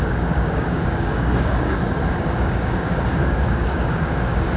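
Hankyu Takarazuka Line commuter train running along the track, a steady low rumble heard from inside the car.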